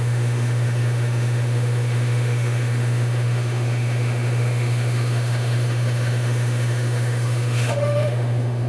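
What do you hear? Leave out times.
Bandsaw running with a steady motor hum while its blade rips a thin slice, the back, off a glued-up wooden block fed against the fence.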